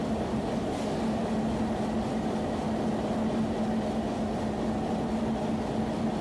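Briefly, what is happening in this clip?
GE GEU-20 diesel-electric locomotive running steadily as it creeps past, a constant engine drone with a steady low hum and no change in pitch.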